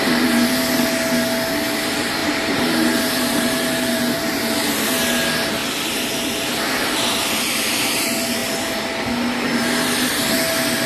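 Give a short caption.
Shark upright vacuum cleaner running steadily on a shag rug, with an even whine and a lower hum that comes and goes as it is pushed over the pile.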